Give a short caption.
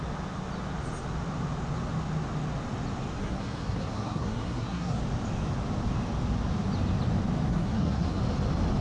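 Mountain stream running: a steady rush of water that grows gradually louder.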